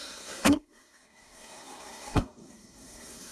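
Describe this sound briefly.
Five-inch canister shell fireworks going off one after another from a rack.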